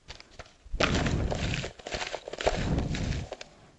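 Tarot cards being handled on a table: two short stretches of faint rustling and sliding as the cards rub against each other, the first about a second in and the second in the latter half.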